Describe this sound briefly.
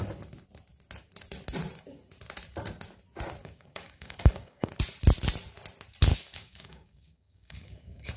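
Small fire of dry split wood and a burning plastic snack wrapper crackling and popping irregularly, with knocks and thuds as sticks of wood are laid onto it in the metal tray.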